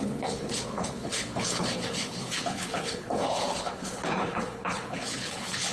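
Wooden spoon stirring and scraping a thick roux of margarine and flour around a nonstick frying pan as the flour cooks for a white sauce: a string of irregular scrapes and knocks, the loudest about four seconds in.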